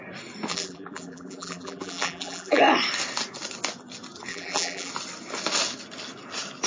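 Plastic shrink-wrap on a DVD box set crinkling and tearing as it is pulled off by hand: scattered crackles, with louder bursts about two and a half seconds in and near the end.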